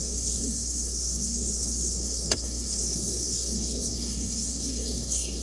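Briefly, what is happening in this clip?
Timber rattlesnake rattling: a steady high-pitched buzz that swells and eases slightly, the defensive warning of a snake pinned down with snake tongs.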